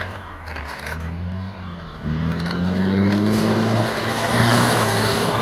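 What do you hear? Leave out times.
Off-road 4x4 engine running low.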